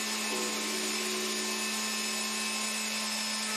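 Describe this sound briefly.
Festool router mounted upside down in a router table, running at speed with a steady whine.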